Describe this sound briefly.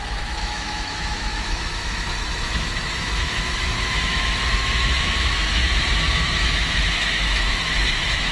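Racing kart engines running in a continuous drone whose pitch drifts gently up and down.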